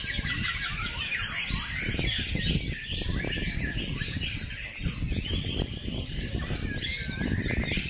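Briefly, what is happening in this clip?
Many caged white-rumped shamas (murai batu) singing at once, competing against each other: a dense, unbroken tangle of fast whistles, trills and chattering calls, over a low rumble.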